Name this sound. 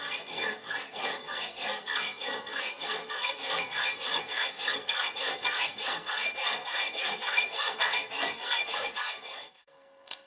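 rasping tool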